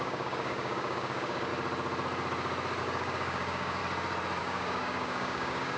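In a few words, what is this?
motorcycle engine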